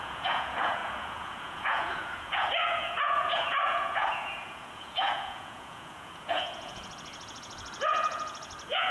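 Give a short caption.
Dogs barking excitedly in short, high yaps, coming singly and in quick runs of several with brief gaps between.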